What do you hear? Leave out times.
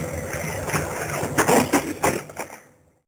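A cardboard box of pleated air filters rustling and knocking as it is handled and carried, in several short clips joined by abrupt cuts.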